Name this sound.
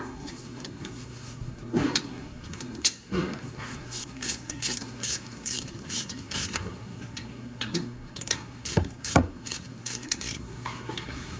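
ratchet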